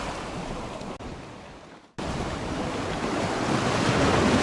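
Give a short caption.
Small sea waves breaking and washing up a pebble beach.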